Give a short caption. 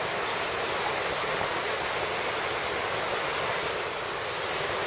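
Shallow river running over a stony riffle: a steady rush of water.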